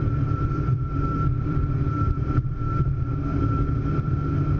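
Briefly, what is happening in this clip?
Scarab speedboat's engine running steadily at cruising speed: a constant low drone with a steady high whine over it.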